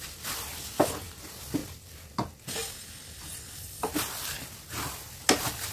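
Wooden spatulas stirring and folding thick, sticky glutinous rice in a nonstick pan: soft squishing, with sharp knocks of wood against the pan every second or so.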